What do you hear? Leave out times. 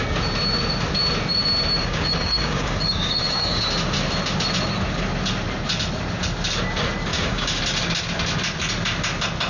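Covered hopper cars of a freight train rolling very slowly over a grade crossing, with clicks and clacks from the wheels on the rails.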